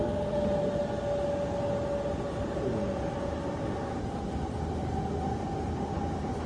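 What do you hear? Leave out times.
Kawasaki–Nippon Sharyo C151 metro train heard from inside the car while running at speed: wheel-on-rail rumble under a thin electric-motor whine.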